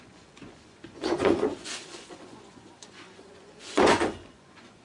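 Off-camera handling noises, then one loud, sharp knock about four seconds in.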